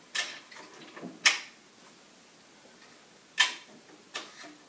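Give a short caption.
Hands handling a balsa and plywood model-airplane airframe: four sharp wooden clicks and taps in two pairs.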